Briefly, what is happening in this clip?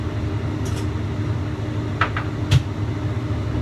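A lidded wok steaming fish on a gas burner: a steady low rush and hum.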